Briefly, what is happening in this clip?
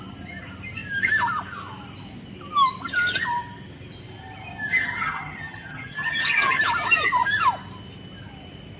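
Kepodang emas oriole calling over and over.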